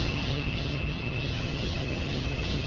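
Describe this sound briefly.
Steady outdoor background noise.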